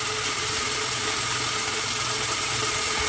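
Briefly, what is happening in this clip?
Shrimp simmering in a thin sauce in a wok: a steady, quiet sizzle with a low hum underneath.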